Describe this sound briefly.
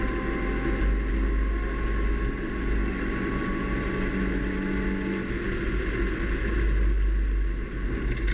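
Nissan 350Z's 3.5-litre V6, fitted with a Nismo cat-back exhaust, heard from inside the cabin under hard track driving: its pitch climbs and breaks off again and again as the car accelerates and shifts. A constant low rumble of road and wind noise sits underneath.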